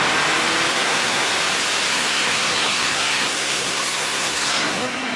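Loud, steady rushing hiss with no clear pitch, easing off about five seconds in.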